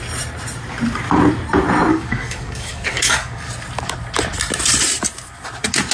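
Scattered metallic clinks and knocks from tools and parts being handled by hand, with a quick cluster of louder clatters near the end.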